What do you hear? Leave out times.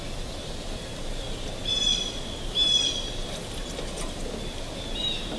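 Birds calling: short, high chirps come and go.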